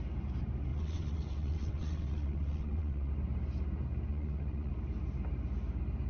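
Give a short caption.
Steady low engine rumble at idle, heard from inside a parked car.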